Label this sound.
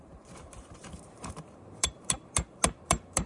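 knocking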